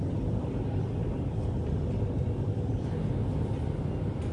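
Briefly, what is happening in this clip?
Interior running noise of a Shenzhen Metro Line 4 Puzhen A-type electric train pulling out along the station platform: a steady low rumble.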